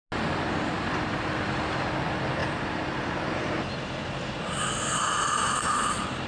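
A man snoring in his sleep over a steady background hum; the sound swells about four and a half seconds in.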